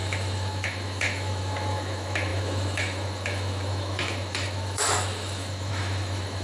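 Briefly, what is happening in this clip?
Kitchen knife cutting through a soft steamed khaman dhokla and clicking against the plate beneath: a scattering of faint, sharp ticks with a few louder knocks, over a steady low hum.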